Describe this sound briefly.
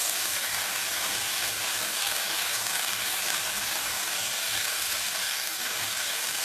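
Onion, kimchi and zucchini frying in a non-stick pot, a steady sizzle, with a wooden spoon stirring and now and then clicking against the pot.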